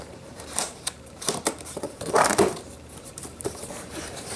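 Fingers handling a cardboard box, irregular taps and scrapes on the cardboard around its tuck flap, with a longer, louder scrape a little past halfway.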